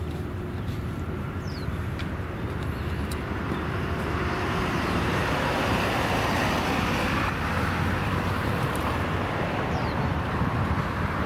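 Road traffic: a steady hum of cars, swelling as vehicles pass about halfway through, over a low rumble.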